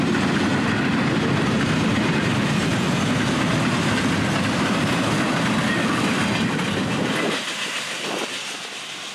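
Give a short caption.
Double-stack intermodal freight cars rolling past on the rails with a steady, dense rumble.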